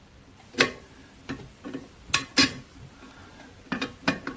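Light metallic clicks and taps, about eight in a few seconds, from a wrench and bolts being handled on a cast-iron flywheel hub.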